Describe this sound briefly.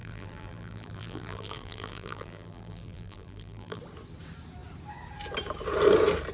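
Outdoor animal sounds.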